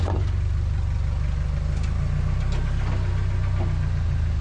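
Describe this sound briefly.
Toyota pickup's engine running at low, steady revs while crawling over rocks.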